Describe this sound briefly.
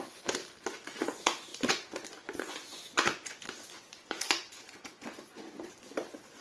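Plastic packaging crinkling and crackling as it is handled and opened, in a dense, irregular run of small clicks and crackles.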